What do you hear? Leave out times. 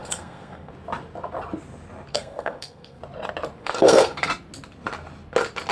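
Wooden colored pencils clattering and rattling against each other and their cylindrical case as they are pulled out and handled.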